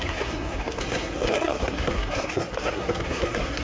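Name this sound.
plastic packaging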